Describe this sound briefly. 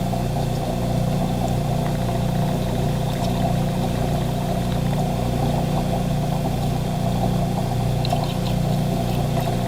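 Aquarium pump humming faintly and steadily, its low hum wavering in a regular pattern, with a few faint ticks.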